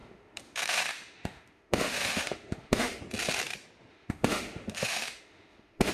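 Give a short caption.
A 16-shot 200-gram consumer fireworks cake (Fisherman FP6664 Night Boom) firing its shots and bursts.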